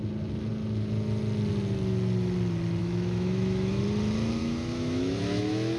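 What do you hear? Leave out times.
Tractor engine running hard under full load as it pulls a weight sled.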